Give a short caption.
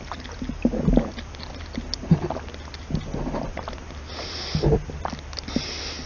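A person gulping water from a plastic bottle.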